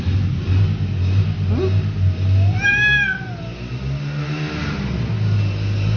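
Domestic cats in an aggressive standoff: a low, steady growl runs throughout, breaking into a rising-and-falling yowl about two and a half seconds in, a lower wavering moan a little later, and another yowl starting near the end.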